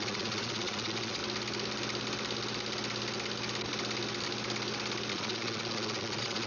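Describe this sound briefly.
Film projector running: a steady, unchanging mechanical hum.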